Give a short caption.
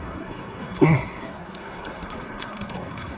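Hand tools clinking and knocking against the steel hydraulic lift cylinder of a John Deere 650J crawler dozer while it is taken apart for repacking. Scattered light clicks come with three sharper knocks.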